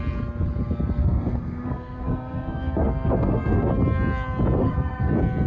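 Radio-controlled model airplane flying overhead, its motor running at a steady pitch, with irregular gusts of wind buffeting the microphone.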